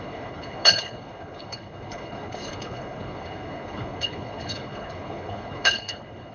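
Metal ladle clinking against a glass bowl while fried okra is stirred: two sharp ringing clinks, about half a second in and near the end, with a few lighter taps between.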